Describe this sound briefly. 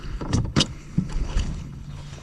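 Small smallmouth bass thrashing and splashing at the water's surface as it is reeled to a fishing kayak.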